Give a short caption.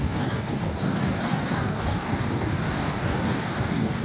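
Surf breaking and washing up a beach in a steady, unbroken rush, with wind buffeting the microphone underneath.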